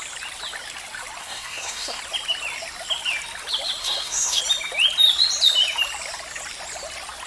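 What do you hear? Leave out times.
Steady running water, like a trickling stream.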